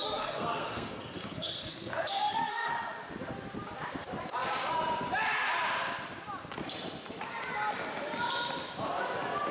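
A basketball being dribbled and players moving on an indoor court, with many short high sneaker squeaks. Players and onlookers call out throughout, all echoing in a large covered gym.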